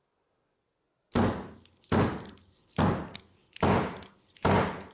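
Fork seal driver slid down a 39mm fork tube and knocked against the new fork seal, driving it into the fork's lower leg. Six sharp knocks a little under a second apart, starting about a second in.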